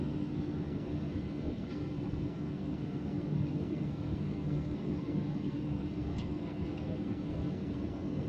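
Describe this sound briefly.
Steady airliner cabin noise during taxi: the jet engines running at low power, giving an even rumble with a steady low hum, heard from inside the passenger cabin.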